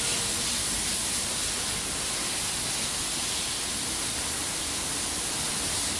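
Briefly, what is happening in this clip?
Automatic rollover car wash spraying water jets over a car: a steady, even hiss of spray.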